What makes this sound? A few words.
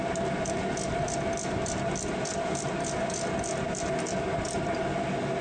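ratchet wrench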